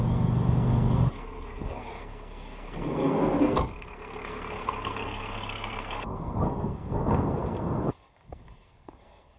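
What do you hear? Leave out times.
Engine and road noise heard inside a moving minivan's cabin.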